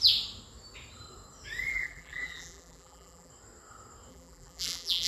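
A bird calling: two quick, sharp falling calls about half a second apart, softer short calls in the middle, and another pair of sharp falling calls near the end.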